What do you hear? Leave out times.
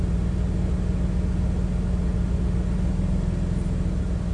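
Jeep Wrangler's engine running steadily as it crawls along an off-road trail, with a few faint squeaks and clicks.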